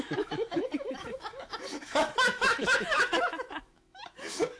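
Hearty human laughter in rapid repeated bursts, breaking off briefly near the end and starting up again.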